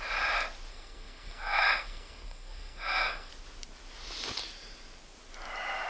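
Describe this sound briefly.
A man's forceful, rhythmic breaths while exercising to warm up in the cold.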